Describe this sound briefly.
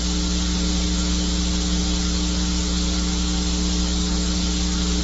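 Steady electrical mains hum with a faint hiss, the recording's own background noise, unchanging throughout.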